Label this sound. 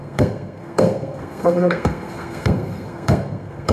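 meat cleaver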